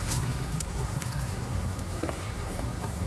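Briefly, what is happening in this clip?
Low rumble of wind or phone handling, with a few brief rustles and clicks from the vine's leaves and stems being handled during picking.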